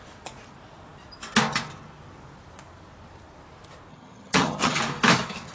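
Cast-iron Dutch oven clanking against a steel Petromax Atago charcoal burner as it is set down and handled by its wire bail. There is one clank about one and a half seconds in, then two louder ones close together near the end, each ringing briefly.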